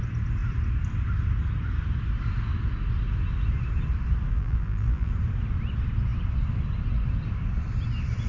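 Outdoor ambience: a steady low rumble of wind on the microphone, with a few faint, short bird chirps, more of them near the end.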